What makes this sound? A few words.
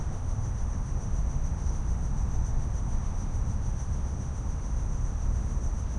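birds and insect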